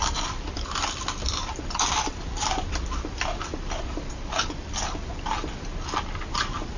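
Crunchy fried churros rolled in cinnamon sugar being bitten and chewed: a run of irregular crisp crunches, busiest about one to two seconds in.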